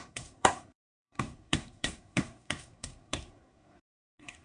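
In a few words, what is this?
meat tenderizer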